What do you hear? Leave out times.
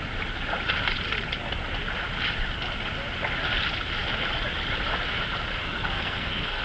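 Shallow creek water running over rocks, with irregular splashes of feet wading through it.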